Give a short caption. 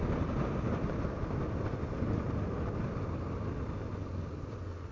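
Honda CB500F parallel-twin engine running while the motorcycle is ridden along, under a steady rush of wind on the helmet microphone.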